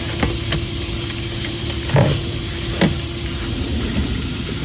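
Two dull thumps about a second apart over a steady low hum, with a faint steady tone through the first three seconds.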